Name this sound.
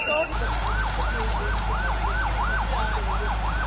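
siren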